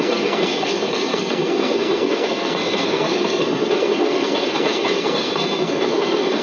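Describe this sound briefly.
Empty Chiki rail-carrier flat wagons of a freight train rolling past behind an EF65 electric locomotive.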